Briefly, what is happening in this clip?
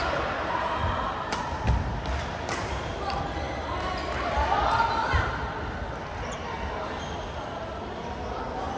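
Badminton rally.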